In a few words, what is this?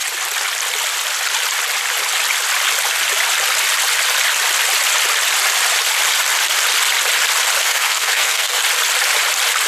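stream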